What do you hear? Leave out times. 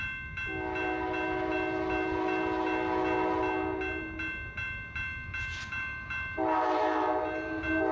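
Grade-crossing warning bell ringing in quick even strokes while an Amtrak passenger train sounds its horn for the crossing.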